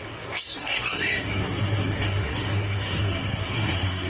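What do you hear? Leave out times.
Caged conures giving short, sharp, high squawks that drop in pitch.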